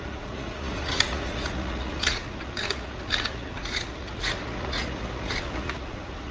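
Pepper mill grinding peppercorns: a run of short crunchy clicks, about two a second, that stops about a second before the end.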